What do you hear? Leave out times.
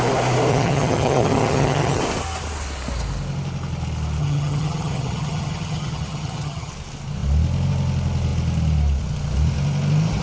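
Chevrolet Niva's engine running under load as the SUV is winched up a steep bank, a steady, slightly wavering hum under a loud rushing noise.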